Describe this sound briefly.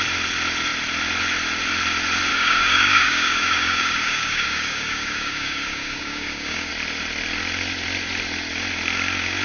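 A Polaris Outlaw 525 ATV's KTM-built single-cylinder four-stroke engine running under way, its note rising and falling with the throttle.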